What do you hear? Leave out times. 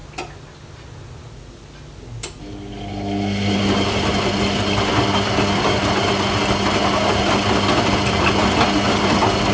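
AEG Lavamat 50435 front-loading washing machine's drum motor turning the wash during a rinse.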